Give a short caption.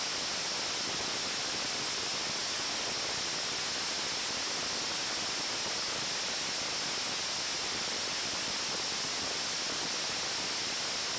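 Loud, unbroken rush of wind and water noise on the camera microphone as a bass boat runs a full-speed pass; an even hiss, strongest in the upper range, with no distinct engine note showing through.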